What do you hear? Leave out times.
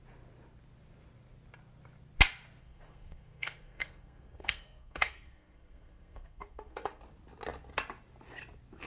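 Fire alarm manual pull stations being pulled one after another: each handle snaps down with a sharp click.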